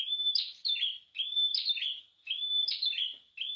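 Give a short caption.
Prenjak wulung, a small prinia, calling nonstop.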